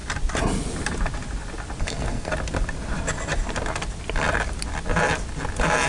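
Small screwdriver driving tiny screws into plastic model-kit parts, with faint scattered clicks, scratches and scrapes from the screws and the handled plastic.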